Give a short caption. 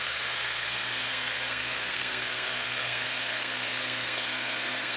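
Corded handheld power tool shaping a block of seat foam.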